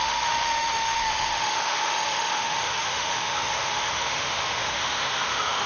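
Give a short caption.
IMOUMLIVE 6-inch brushless cordless mini chainsaw running steadily as its chain cuts through a 2x4. The motor and chain give a steady whine over dense wood-cutting noise, and the whine sinks slightly in pitch as the chain works through the wood.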